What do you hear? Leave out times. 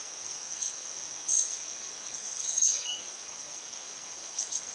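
A steady high insect drone, one unbroken note, with short sharp bird chip calls scattered over it.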